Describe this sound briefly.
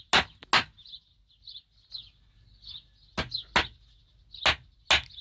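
Hammer blows on weathered wooden planks.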